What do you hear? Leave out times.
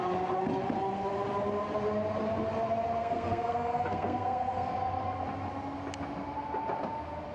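Chikuho Electric Railway 2000-series tram-type electric railcar accelerating away: its traction motors whine, rising slowly in pitch as it gathers speed, and fade as it draws off. There are occasional sharp clicks.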